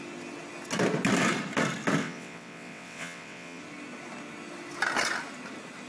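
Aerosol can crusher at work: a loud run of crunching and clanking about half a second in, lasting about a second, as the ram crushes a spray can, then a shorter clank about five seconds in as the cans move on, over a faint steady hum from the machine.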